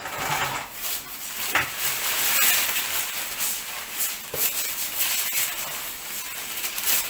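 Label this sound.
sewing machine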